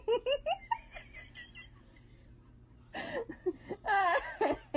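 A person laughing: a quick run of short giggles, then louder laughter from about three seconds in.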